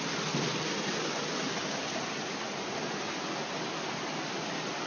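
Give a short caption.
Alluvial gold washing plant running.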